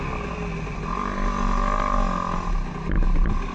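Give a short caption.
Dirt bike engine running, its pitch rising and falling with the throttle.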